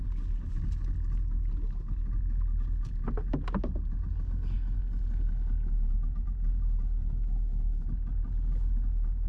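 Small engine on an open boat running steadily with a deep, even hum. A short cluster of sharp knocks comes about three and a half seconds in.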